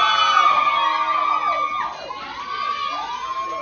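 An audience of women screaming and cheering, many high voices held and overlapping. The cheering is loudest at the start and dies down about halfway through, with a smaller swell after.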